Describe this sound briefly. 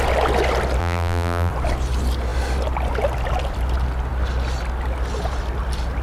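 River water flowing and lapping around a wader's legs in a shallow trout river.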